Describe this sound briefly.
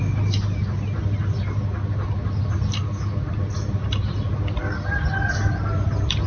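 Someone chewing a mouthful of fried pork and rice, with scattered sharp clicks from the chopsticks, over a steady low hum.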